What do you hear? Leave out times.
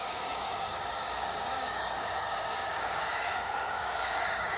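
Handheld hair dryer switching on and running steadily, a loud even rush of air blown at the hair.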